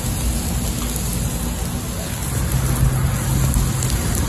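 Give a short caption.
Marinated chicken sizzling over high heat on a charcoal grill: a steady hiss with a few sharp crackles and pops.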